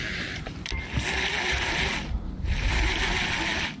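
Baitcasting reel being cranked in short bursts with brief pauses, a crank-and-pause crankbait retrieve. A single sharp click comes just under a second in.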